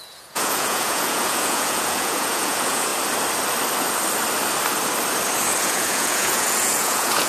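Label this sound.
river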